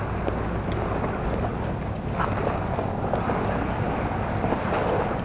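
Steady low rumble of wind on the microphone, with a few faint, scattered light taps.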